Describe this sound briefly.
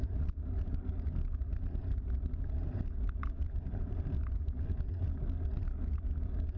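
Steady low rumble of wind buffeting the microphone on a moving cyclocross bike, mixed with tyre-on-road noise, with occasional faint clicks.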